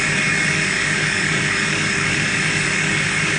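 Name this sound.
blender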